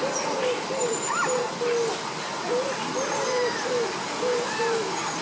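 Caribbean flamingo flock calling: a continuous chatter of short, overlapping low honks, about two a second, with a few higher calls mixed in.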